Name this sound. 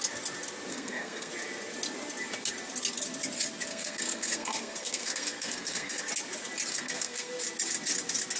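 crackling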